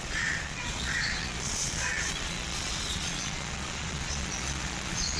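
A crow cawing three times in quick succession, harsh calls about a second apart, over a steady low outdoor rumble.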